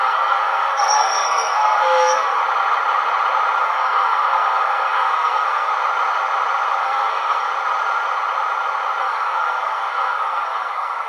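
A Class 150 Sprinter DMU's diesel engine and running sound, played by a Legomanbiffo DCC sound decoder through the small speaker of a Bachmann model, running steadily as the unit comes to a stand, with a few short squealing tones about a second in. The sound fades near the end.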